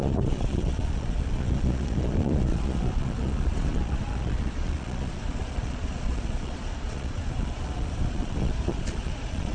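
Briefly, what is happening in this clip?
City street traffic, a steady low rumble of cars and a bus, mixed with wind buffeting the microphone.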